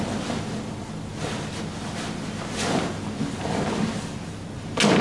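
Soft rustling of suit-jacket cloth as the jacket is taken off, with a short, much louder burst of noise about five seconds in.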